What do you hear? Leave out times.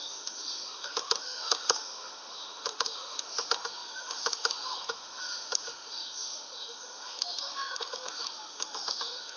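Small birds chirping and calling around a seed feeder, over frequent sharp clicks and taps of a finch pecking and husking sunflower seeds on the feeding tray.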